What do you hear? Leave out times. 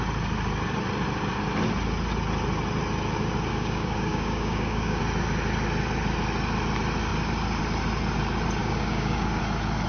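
Land Rover Defender 110's diesel engine idling steadily, running to drive the hydraulics of its truck-mounted aerial access platform while the boom moves.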